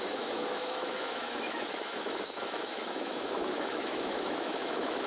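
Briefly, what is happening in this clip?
Metal lathe running with its chuck spinning as a cutting tool turns a round metal bar.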